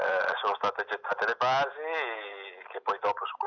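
A man speaking, heard through a video-call connection.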